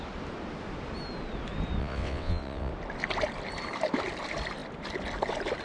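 Wind buffeting the microphone over water lapping at the shore, with a string of short high calls that rise and fall, and a burst of harsh squawking from seagulls about three seconds in.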